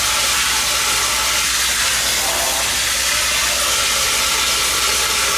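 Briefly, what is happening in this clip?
Kitchen tap running steadily into a used cooking pan in the sink, filling it with water to soak.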